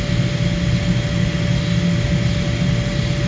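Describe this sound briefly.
Steady low rumble of an underground subway station.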